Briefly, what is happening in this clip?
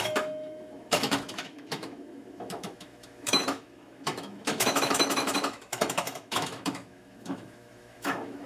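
Williams Fun Fest electromechanical pinball machine in play: pop bumpers firing and score reels and relays clacking in rapid bursts with short pauses, and a held ringing tone several times.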